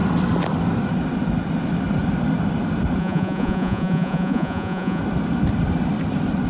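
Vehicle driving on a dirt road, heard from inside the cabin: a steady low rumble of engine and tyres, with a couple of faint clicks.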